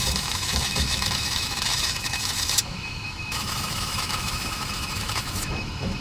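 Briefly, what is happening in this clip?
Flux-core wire-feed arc from a Titanium MIG welder crackling and sizzling steadily as beads are laid.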